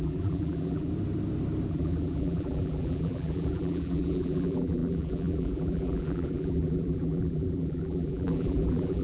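Boat engine running steadily under way, a low rumble with wind and water noise, growing slightly louder about eight and a half seconds in.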